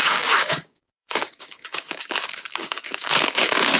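A toy package's tear strip being ripped down through its wrapping for just under a second, then plastic wrapping crinkling and crackling as the contents are handled.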